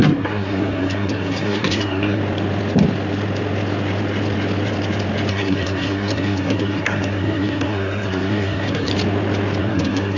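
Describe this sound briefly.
Steady low hum of a milling machine in a machine shop, broken by a few sharp clicks and knocks.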